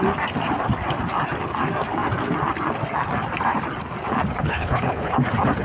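Freshly caught small fish flapping in a boat's fish hold: a dense patter of short slaps and taps over a steady background noise.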